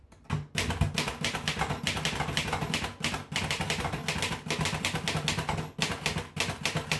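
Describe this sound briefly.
Erika Model S portable manual typewriter being typed on.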